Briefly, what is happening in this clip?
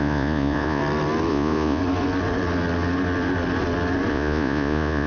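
Off-road vehicle engine running steadily under load, climbing a steep hill. Its note rises and falls several times.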